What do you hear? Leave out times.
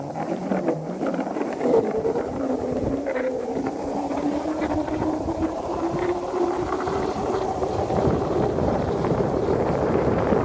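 Skateboard wheels rolling down a concrete road: a steady rumble with a faint hum that rises in pitch and grows louder as the board picks up speed.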